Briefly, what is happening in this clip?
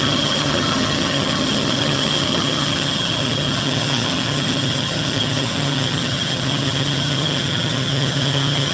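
Loud, steady jet-engine whine and roar from a widebody twin-jet airliner during pushback by a tow tug, with a thin high whine throughout.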